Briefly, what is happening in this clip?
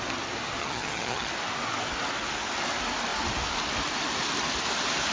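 Creek water rushing steadily over granite rock slides, a continuous even rush that grows slowly louder.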